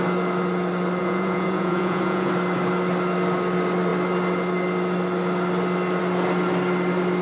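Rotovac rotary carpet extraction head spinning on carpet under truck-mount vacuum suction: a steady motor hum with a continuous airy suction hiss.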